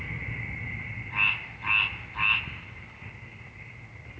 Sound effects > Animals
The croak of a squirrel tree frog.